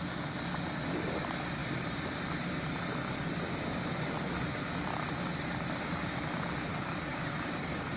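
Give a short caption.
Radial piston engines of B-17 and B-24 bombers running steadily on the ground.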